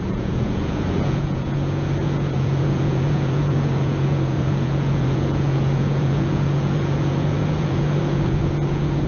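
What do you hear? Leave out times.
An engine running under load at a steady speed over a constant rush of noise.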